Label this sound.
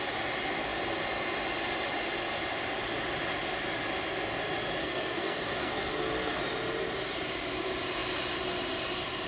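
jet engine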